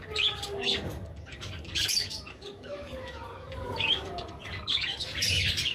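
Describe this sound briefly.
Fischer's lovebirds chattering: a continuous run of high, sharp chirps and squawks, with a few louder shrieks now and then.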